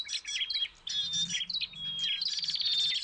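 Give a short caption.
Bird-lure recording of a loud, busy chorus.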